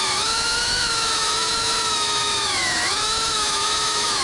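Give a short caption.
GEPRC CineLog35 FPV cinewhoop's brushless motors and ducted propellers whining loudly, the pitch sagging and climbing back several times as the throttle is eased off and pushed again.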